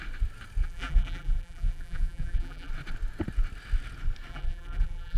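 Irregular low thumps and knocks from a Santa Cruz downhill mountain bike being pushed up a steep dirt trail, its frame and wheels jolting over the ground, heard through a camera mounted on the bike.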